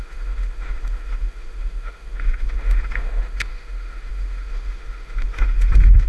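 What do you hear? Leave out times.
Mountain bike running fast downhill: wind rushing steadily over the microphone with tyre noise, broken by several sharp knocks and rattles as the bike hits bumps on the trail.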